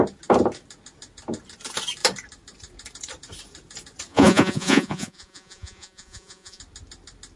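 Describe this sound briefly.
Handling noises in a small boat while a small fish is unhooked.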